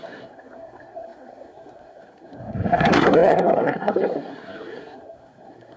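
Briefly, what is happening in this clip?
Scuba diver breathing underwater through a regulator.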